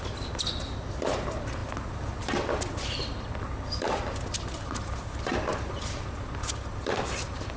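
Tennis rally on a hard court: racket strings striking the ball five times in turn, one sharp pock about every second and a half.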